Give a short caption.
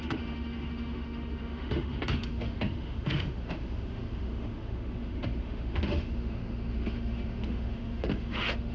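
Rental car shuttle bus idling with a steady low hum, while rolling suitcases and hard luggage cases are lifted aboard and set down. This gives scattered knocks and clatter.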